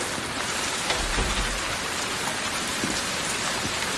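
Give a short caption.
Heavy rain pouring down steadily.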